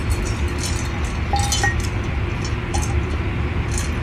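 A few faint small clinks and clicks of tableware, such as a drink tumbler being picked up, over a steady low room hum.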